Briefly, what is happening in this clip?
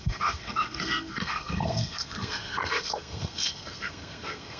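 A wet long-haired dog rolling and wriggling on its back in grass.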